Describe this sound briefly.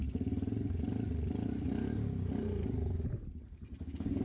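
2008 Suzuki Z90 quad's small single-cylinder four-stroke engine running at idle on its freshly cleaned carburetor.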